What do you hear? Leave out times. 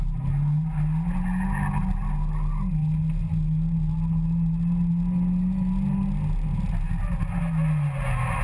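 A car engine heard from inside the cabin, revving up and down repeatedly as the car is drifted.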